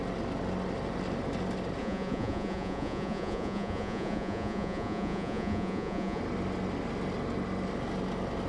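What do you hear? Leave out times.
TroyBilt riding lawn mower's engine running steadily while mowing, with the blades engaged and cutting grass.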